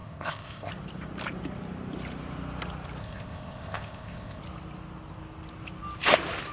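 Muddy puddle water being bailed out with a plastic bucket: scattered scooping splashes and sloshing, then one loud splash near the end as a bucketful is thrown out.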